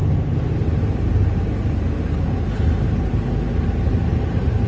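Steady low rumble of an ambulance's engine and tyres on a paved road, heard from inside the cab while driving.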